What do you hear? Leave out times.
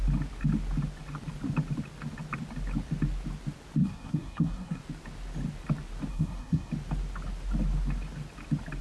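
Small waves slapping irregularly against the hull of a drifting Gheenoe skiff.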